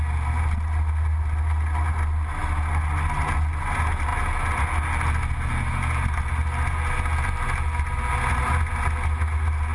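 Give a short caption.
Gilera Runner 180 scooter engine running steadily at cruising speed, heard from a camera mounted on the moving scooter.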